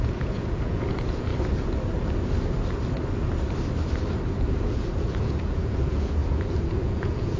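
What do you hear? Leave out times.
Steady low rumble and hum of an underground MRT station concourse.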